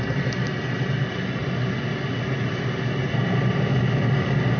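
Steady low mechanical hum with a thin high whine over a light hiss. Two faint clicks come about half a second in.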